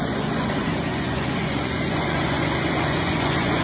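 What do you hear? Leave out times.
Carpet extractor running steadily as the steam-cleaning wand is drawn over the carpet, sucking up the cleaning solution.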